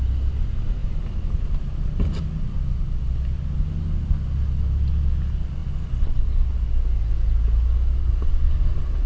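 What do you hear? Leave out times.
Jeep Wrangler engine running at low speed as it crawls over large boulders, a deep continuous rumble with a few short knocks along the way.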